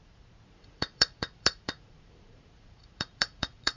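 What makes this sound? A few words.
glass jar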